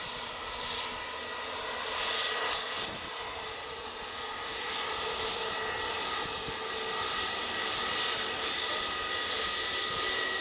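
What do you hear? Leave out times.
Jet airliner engines running loud and steady, with a high whine held over a broad rush of jet noise.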